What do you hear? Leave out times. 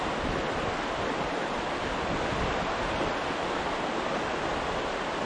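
Stream water rushing steadily, with wind rumbling on the microphone.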